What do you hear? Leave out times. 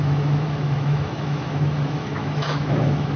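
Steady low hum and hiss of room noise from the played-back interview-room recording, like a ventilation fan, with a few faint clicks and knocks now and then.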